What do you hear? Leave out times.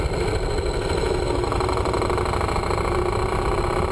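Yamaha motorcycle engine running on the move, its note rising and falling a few times with changes of speed, over heavy wind rush on the camera's microphone.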